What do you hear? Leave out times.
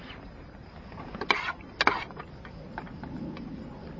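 A utensil scraping and clinking against a camping cook pot as food is stirred, in short strokes coming in three small groups.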